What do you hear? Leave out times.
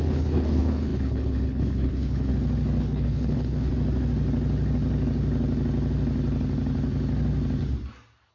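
Harley-Davidson V-Rod's liquid-cooled Revolution V-twin running through a Vance & Hines aftermarket exhaust, super loud, idling steadily just after starting on freshly fitted spark plugs.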